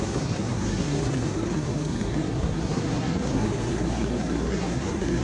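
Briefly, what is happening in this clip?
Go-kart engine on track, its pitch rising and falling as the throttle opens and closes through the corners.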